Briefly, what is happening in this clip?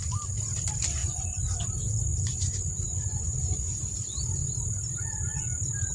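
A steady high insect drone with faint bird chirps, over scattered scrapes and knocks as a man climbs a tree trunk.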